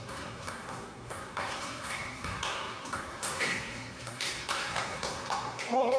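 Table tennis rally: a table tennis ball clicking against the paddles and bouncing on the table, about two to three sharp clicks a second.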